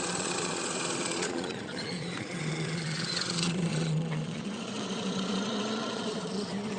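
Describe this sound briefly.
Belt-driven wood lathe running while a hand-held turning tool cuts and scrapes the face of a segmented wooden bowl blank.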